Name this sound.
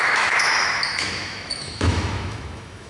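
basketball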